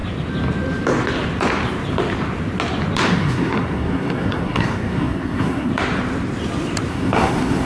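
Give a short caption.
Baseballs popping into leather gloves during catch practice: sharp, irregular pops, some louder and nearer than others.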